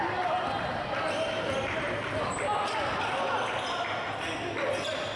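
A basketball dribbled on a hardwood gym floor, under the voices of players and spectators echoing in the gym.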